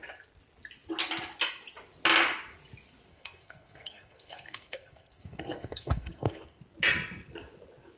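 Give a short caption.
Scattered clinks, taps and knocks of tableware: dishes, a sauce bottle and utensils being handled on a wooden table. They come at irregular moments, each brief.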